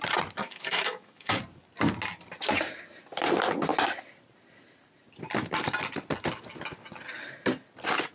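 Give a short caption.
A compact disc being smashed: irregular sharp cracks and knocks, some in quick clusters, with short pauses between.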